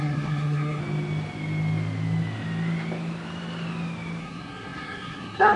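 A steady low hum like a motor or engine running, with a faint high whine that slowly wavers in pitch.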